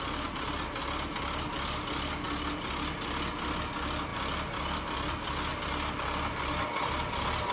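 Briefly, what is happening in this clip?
Medium-duty chip truck's engine idling steadily, its tilt hood open.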